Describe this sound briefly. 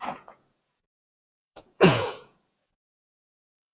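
A man's forceful exhales and grunts of effort during heavy overhead cable triceps extensions.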